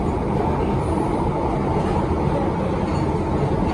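1972 Stock London Underground train heard from inside the carriage while under way: a steady, unbroken rumble of wheels on rail with a faint constant whine running through it.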